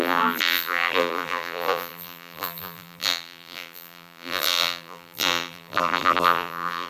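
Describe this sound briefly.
A spoon stirring cut cluster beans into curry in an aluminium pressure cooker, with scattered clinks and scrapes of metal against the pot. Brief voice-like sounds come in now and then behind it.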